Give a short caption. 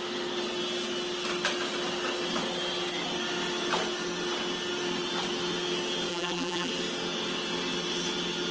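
iRobot Roomba J7+ robot vacuum running.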